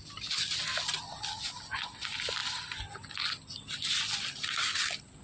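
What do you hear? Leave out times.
A dog licking and nibbling at its own fur and belly.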